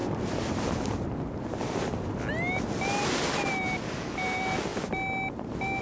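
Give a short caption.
Paragliding variometer beeping rapidly in its climb tone, which signals lift.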